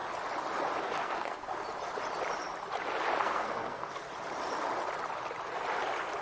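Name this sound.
water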